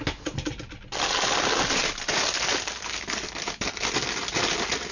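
A few light taps and clicks, then from about half a second in, steady crinkling of plastic packaging bags as bagged wiring cables are lifted and handled.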